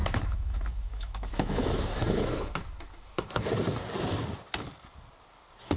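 Skateboard rolling back and forth on a mini ramp: a low wheel rumble broken by sharp clacks of the board and trucks. The rolling dies away about three-quarters of the way through, and a single sharp clack comes just before the end.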